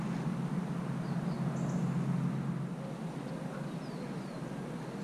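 Riverside ambience: a steady low rush of flowing river water, with a few short, high bird chirps scattered through.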